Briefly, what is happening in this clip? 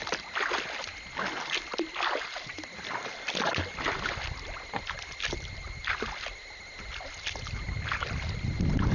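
A kayak being paddled through moving water: irregular paddle dips and splashes with small knocks and drips.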